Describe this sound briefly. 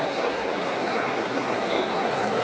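Steady hum of city street traffic.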